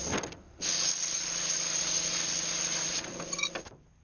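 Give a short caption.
Hand-held power tool running against stainless-steel sheet panels, a steady high whine over a dense grinding noise. It stops and starts abruptly several times, as short pieces are cut together.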